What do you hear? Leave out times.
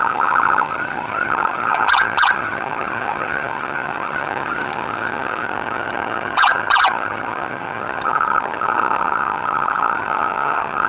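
Emergency sirens on an ambulance escort run.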